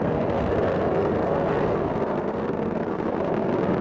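Space Shuttle Discovery's solid rocket boosters and main engines firing in ascent: a steady, dense rocket noise without a break, easing slightly around the middle and building again near the end.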